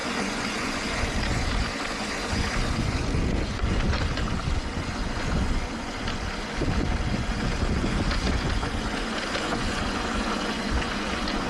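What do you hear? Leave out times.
Mountain bike ride on a dirt trail: wind buffeting the microphone over the steady noise of tyres rolling, with scattered rattles and clicks from the bike.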